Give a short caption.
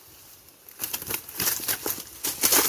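Water splashing and slapping as a large rohu thrashes in a cast net being hauled out of shallow water, with the net rustling as it is dragged.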